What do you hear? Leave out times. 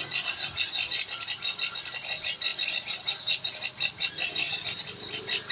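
Dense, continuous high-pitched chirping of small songbirds, many quick calls overlapping and repeating throughout.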